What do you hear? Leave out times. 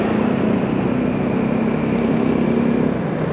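Motor scooter being ridden through city traffic: its engine note rises and falls as it speeds up and eases off, over steady road and wind noise.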